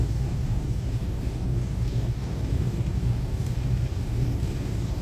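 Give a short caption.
Cabin sound of a moving 2011 Maruti Suzuki WagonR with its 998cc three-cylinder petrol engine: a steady low engine drone under the hiss of tyres on a wet road and rain on the car.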